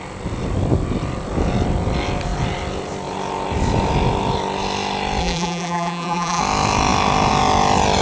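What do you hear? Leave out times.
Propeller engine of a light tow plane flying overhead.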